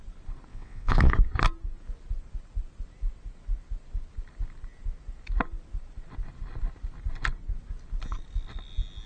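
Handling noise on a chest-worn action camera: shirt fabric rubbing against it and low thumps as the wearer moves. There is a loud rustling knock about a second in, a few sharp clicks later, and a steady high whine that begins near the end.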